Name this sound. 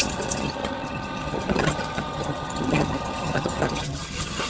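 cookware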